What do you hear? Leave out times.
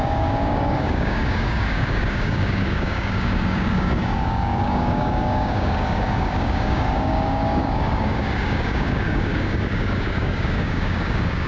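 Aprilia RSV 1000 R Tuono's V-twin engine pulling hard on the move, its pitch rising and falling several times, over a heavy rush of wind and road noise.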